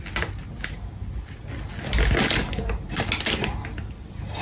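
Soft handling noises from hands laying pastry strips in a lattice over an apple pie in a metal springform pan: light scattered taps and rustles, a little louder around the middle.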